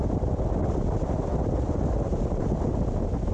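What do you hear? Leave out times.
A car driving along a road: steady, low rumble of tyre and wind noise with no breaks or changes.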